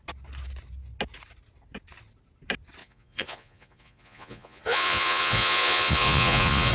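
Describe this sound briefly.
Cordless drill spinning a paddle mixer in a plastic cup of deep-pour epoxy resin, stirring in the hardener and blue mica powder.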